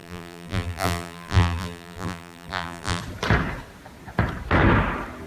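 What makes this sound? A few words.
ball bounce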